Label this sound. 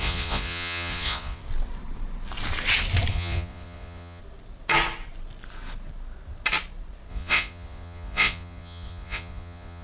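steel wool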